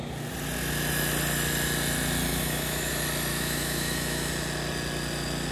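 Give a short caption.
An engine running steadily.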